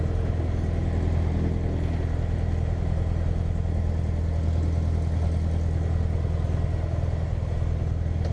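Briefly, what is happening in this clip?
Cessna 150L's four-cylinder Continental O-200 piston engine and propeller running steadily at low power, heard from inside the cockpit.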